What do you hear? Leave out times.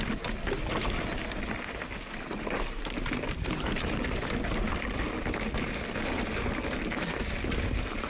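Mountain bike rolling down a rocky trail: tyres crunching over rock and dirt, with constant clattering knocks from the bike jolting over the stones.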